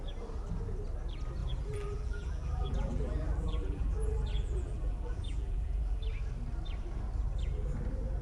Badore, Lagos
world listening day, birds, truck, frogs, church, humans, plane